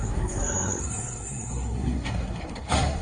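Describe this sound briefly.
Engine of a 2007 American LaFrance Condor automated side-loader garbage truck running and revving up and down as the truck moves off down the street, with several sharp clunks from the truck.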